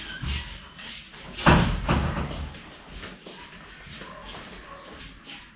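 A wooden door shut with a bang about one and a half seconds in, after a smaller knock, followed by footsteps across a tiled floor.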